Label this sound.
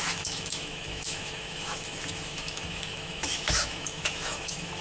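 stirring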